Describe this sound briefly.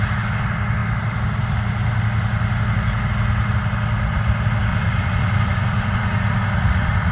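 International Harvester tractor's diesel engine running steadily as it pulls a round baler through windrowed hay.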